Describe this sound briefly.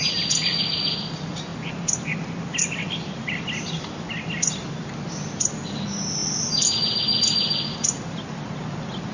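Birds calling.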